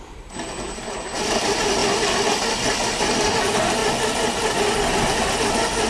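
Electric drive motor, gearbox and four-wheel-drive train of a 1/6 scale Armortek Series 1 Land Rover model running with the wheels spinning in the air. It is a faint, steady machine whir that starts about a second in.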